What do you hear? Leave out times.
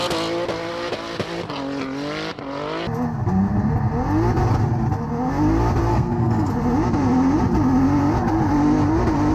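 Hyundai Genesis Coupe drift car's twin-turbocharged 3.8-litre V6 revving up and down through a drift.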